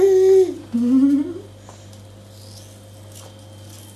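A toddler humming twice while eating: a short level 'mmm', then a rising one about a second in.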